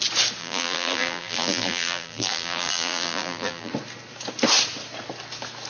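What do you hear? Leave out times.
Stone-coated metal flashing being worked in a hand-operated sheet-metal bender: quiet scraping and rustling of the sheet, with scattered sharp metallic clicks and knocks as it is positioned and bent to 90 degrees.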